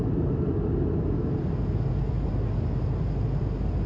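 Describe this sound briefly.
Steady cabin roar of an Airbus A220-300 in cruise: airflow and engine noise heard from inside the cabin.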